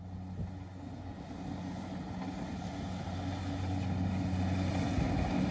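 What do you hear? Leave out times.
Kubota DC70G combine harvester running steadily as it cuts and threshes rice, its diesel engine holding a constant hum.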